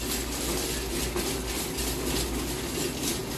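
Shopping cart being pushed across a hard store floor, its wheels and wire basket rattling steadily.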